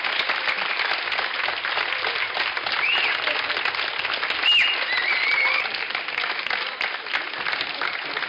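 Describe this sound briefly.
Crowd applauding: dense, steady clapping.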